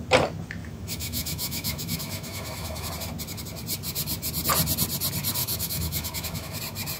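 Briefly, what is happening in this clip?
Pink coloured pencil shading on a colouring-book page.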